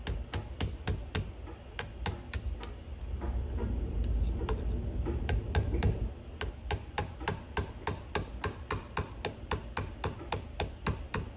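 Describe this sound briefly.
Light, rapid taps of a small hammer on a pin punch, driving a pin out of a Crescent model 60 shotgun's action.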